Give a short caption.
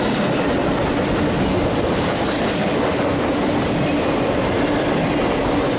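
Diesel locomotive air horn on a pair of Union Pacific SD70Ms, sounding several blasts with a short one among them.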